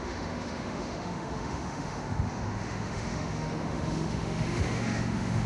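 A tram running, with a steady low motor hum that grows louder in the second half and a couple of short knocks.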